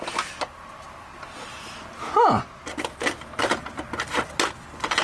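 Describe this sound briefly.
Clear plastic tackle box being handled and opened: clusters of sharp plastic clicks and rattles from its latches and the lures inside.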